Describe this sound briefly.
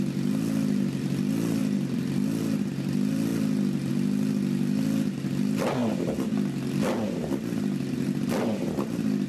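2012 Honda CBR1000RR's inline-four engine, breathing through an Austin Racing GP Ultimate exhaust, idling steadily while warm.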